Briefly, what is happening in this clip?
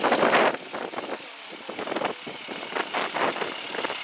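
School bus engine running as the bus drives slowly past at close range.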